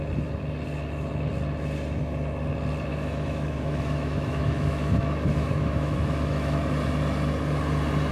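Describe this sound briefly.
Massey Ferguson tractor's diesel engine running steadily while it pulls a disc harrow, growing louder as it comes closer.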